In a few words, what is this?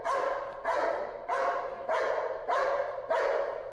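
dog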